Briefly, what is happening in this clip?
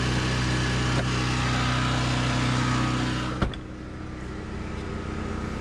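Portable generator engine running steadily and loudly inside an open, insulated shed.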